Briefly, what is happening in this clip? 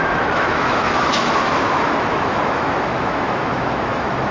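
City road traffic.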